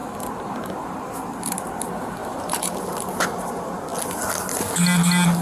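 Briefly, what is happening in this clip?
Plastic bags and loose items being rummaged through by hand during a car search.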